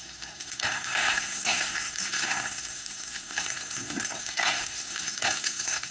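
Chorizo and bacon sizzling in rendered bacon fat in a stainless steel skillet over medium heat, the chorizo nearly cooked. A slotted metal spatula stirs them, scraping and knocking on the pan a few times, loudest about four seconds in.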